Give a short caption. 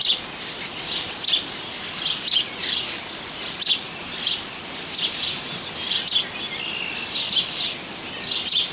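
Bird chirping.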